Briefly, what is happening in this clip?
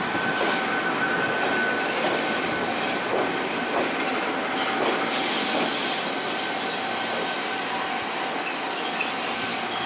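Ichibata Electric Railway electric train, a former Keio car, pulling into a station: wheels clicking over rail joints as it slows.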